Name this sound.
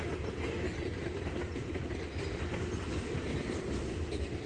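freight train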